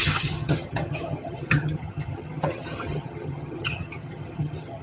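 Gloved hands moving yogurt-marinated chicken wings into a glass bowl: soft wet squelching and handling noises, with a couple of sharp clicks of pieces or fingers against the glass.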